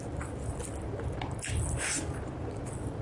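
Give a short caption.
Close-miked eating of rice and fish curry by hand: continual chewing and lip smacking, with many short wet clicks of the mouth.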